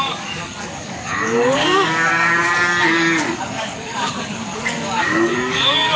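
Goats bleating: several long, wavering calls one after another, the longest a couple of seconds long, with other calls overlapping.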